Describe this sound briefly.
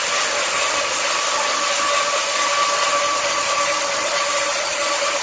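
Large band sawmill running steadily, a constant machine hum with a steady whine.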